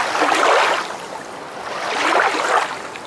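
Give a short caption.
Rushing water.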